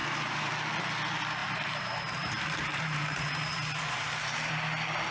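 Tyco HO-scale General model steam locomotive, repowered with a coreless motor and flywheel, running along the track as it is brought up to speed: a steady low motor hum over an even hiss, with a couple of light clicks about two and a half and three and a half seconds in.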